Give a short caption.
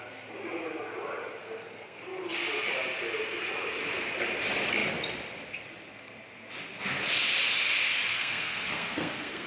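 Blue 81-717/714 metro train pulling out of the platform.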